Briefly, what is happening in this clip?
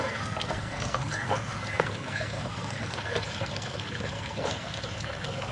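Water trickling and sloshing as chicken feet are handled in a pot of water, with scattered small clicks and knife taps.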